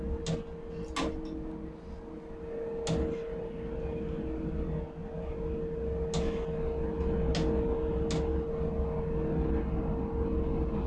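Overhead ladle crane running, heard from inside its cab: a steady electrical hum with a low rumble, broken by about six sharp clicks.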